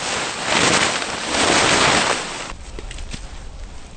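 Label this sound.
wood chopping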